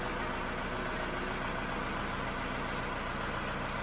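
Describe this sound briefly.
Diesel engine of a 1990 Case 2140 vineyard tractor running steadily while its hydraulic three-point hitch is raised and lowered, freshly repaired after its valve had stuck.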